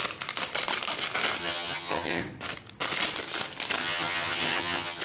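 Crinkling and rustling of a metallised foil snack packet being cut open with scissors and pulled apart by hand, with a short lull partway through.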